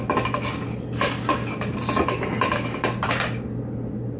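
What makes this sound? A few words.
hand spindle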